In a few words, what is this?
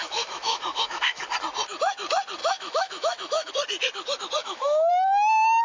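man's voice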